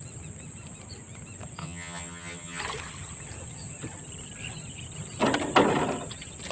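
Water splashing in two short bursts about five seconds in, as a fish shot with a line-tied airgun dart is hauled in on a hand line. A steady high insect hum runs underneath.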